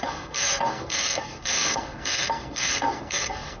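Stiff bristle brush scrubbing a degreaser-wet bicycle cassette in quick back-and-forth strokes, a hissy scrubbing swish about twice a second, seven strokes in all.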